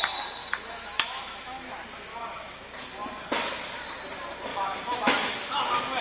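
A referee's whistle blown once, a single steady shrill note lasting about a second near the start. It is followed by a few sharp knocks and bangs that echo in the hall, with voices in the background.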